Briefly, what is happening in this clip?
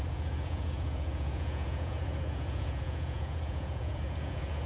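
Train of coal hopper wagons rolling past: a steady low rumble of wheels on rail that slowly fades.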